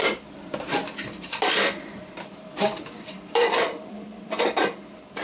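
Thin plastic cups set down one by one, upside down, on a wooden tabletop: about five short, light clacks at irregular intervals.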